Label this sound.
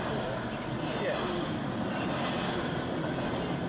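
freight train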